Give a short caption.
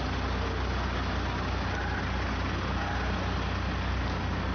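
A vehicle engine idling with a steady low rumble, over outdoor street noise.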